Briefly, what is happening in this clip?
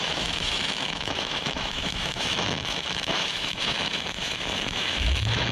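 Stick-welding arc crackling steadily as a rod burns along a weld bead.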